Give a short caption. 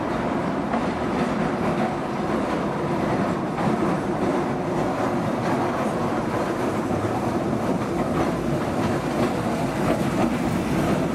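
Vintage tram running along the track: a steady rolling rumble.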